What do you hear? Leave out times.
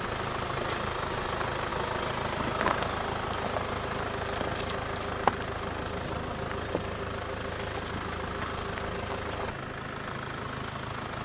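Land Rover Discovery Sport SUV's engine running at low speed as the vehicle crawls over a rough gravel and rock trail, with tyres rolling on the loose stones.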